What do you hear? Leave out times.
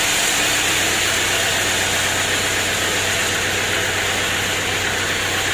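Band sawmill running steadily, its blade sawing through a log.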